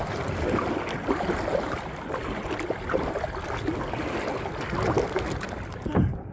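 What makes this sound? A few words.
kayak paddle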